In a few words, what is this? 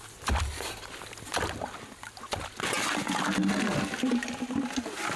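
ice chisel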